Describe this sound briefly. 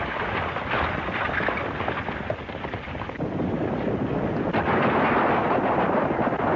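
Horses galloping and a stagecoach rumbling in a chase on an old, noisy film soundtrack, with sharp cracks of gunfire all through it.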